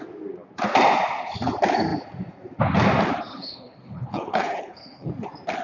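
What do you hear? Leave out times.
Spectators chatting among themselves, several voices overlapping, with a few short sharp knocks now and then.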